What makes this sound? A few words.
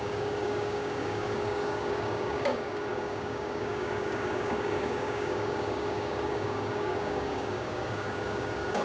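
bandsaw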